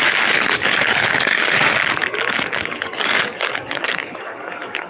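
Ruffles potato chip bag being pulled open and crinkled: a loud, dense crackling rustle for about two seconds, then lighter, scattered crinkles as a hand reaches into the bag, fading about four seconds in.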